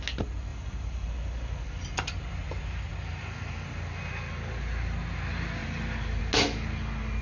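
A .22 air rifle, an NX100 converted with a UTA .22 barrel, fires once about two-thirds of the way in: a single sharp crack as the pellet is shot point-blank into a wooden block to test its penetration. A couple of faint clicks come before the shot.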